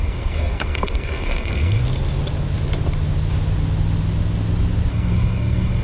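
A boat motor hums low; about one and a half seconds in its pitch rises briefly and then holds steady, over a low rumble. A sharp click comes about half a second in.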